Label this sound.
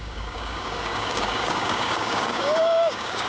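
motorcycle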